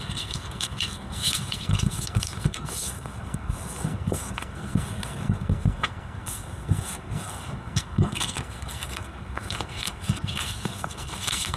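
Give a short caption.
A sheet of origami paper being folded by hand: irregular rustling and crinkling with sharp, crisp crackles as creases are pressed flat, while a corner is opened out and squashed down into a square.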